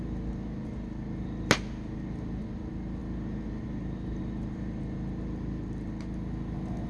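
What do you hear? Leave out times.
Wood fire burning in a metal fire pit.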